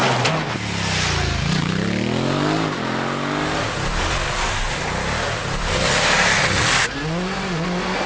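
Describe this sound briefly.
Rally car engine revving hard, its pitch climbing and dropping again and again, with tyres skidding on loose dirt.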